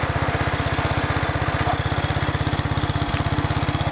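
Sears Suburban 12 garden tractor's single-cylinder Briggs & Stratton engine running at a steady speed with a fast, even chugging beat.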